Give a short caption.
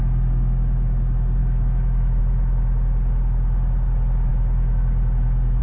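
1986-model heavy truck's diesel engine idling steadily, heard from inside the cab and sleeper.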